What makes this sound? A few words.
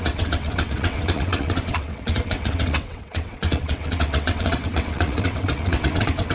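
motorcycle engine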